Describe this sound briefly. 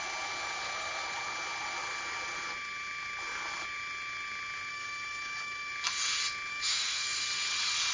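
Aerosol spray can hissing as it sprays adhesive onto a socked foot.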